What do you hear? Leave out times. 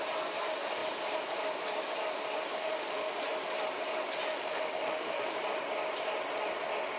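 Corn puff snack extrusion line running: steady loud machine noise with a constant hum, as puffed corn pours from the extruder outlet into a metal funnel.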